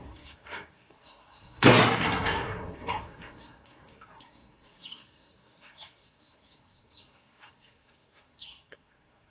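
A loud, sudden crash about one and a half seconds in that dies away over a second or so, followed by small birds chirping.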